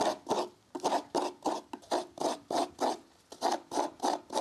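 Fresh coconut half being scraped against the serrated metal blade of a bench coconut scraper: quick, rhythmic rasping strokes, about four a second.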